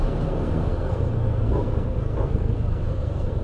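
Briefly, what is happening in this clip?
Motorcycle engine on a track ride.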